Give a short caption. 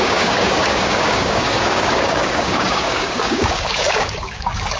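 Steady rush of water churning, as in a boat's wake.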